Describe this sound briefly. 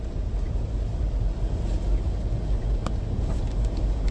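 Steady low rumble of a vehicle driving on a rough dirt and snow road, heard from inside the cabin: engine and tyre noise, with faint scattered ticks.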